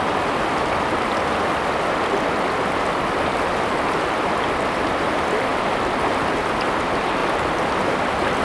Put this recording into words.
river, Stream sound, Zoom H2n MS+XY